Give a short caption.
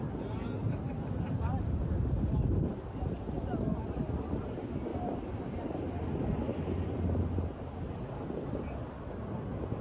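Busy city street sound: people talking nearby over a steady bed of traffic noise.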